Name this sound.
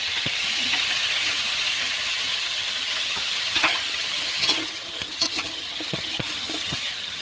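stir-frying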